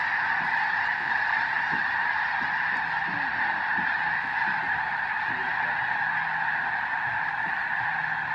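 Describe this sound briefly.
A flock of thousands of snow geese calling all at once in flight.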